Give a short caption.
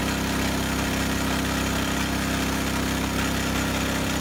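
Small single-cylinder gas engine of a Hudson bandsaw sawmill running steadily under load as the band blade cuts along a log.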